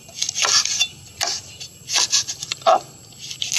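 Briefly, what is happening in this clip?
Cleaver slicing red chili peppers on a wooden cutting board: short, sharp knocks of the blade on the board, often two close together, at irregular intervals.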